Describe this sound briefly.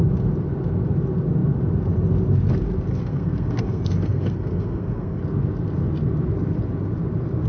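Steady low hum of a car idling, heard from inside the cabin.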